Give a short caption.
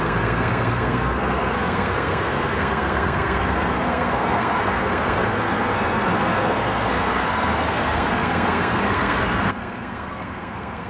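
City street traffic: a steady wash of passing cars and other motor vehicles.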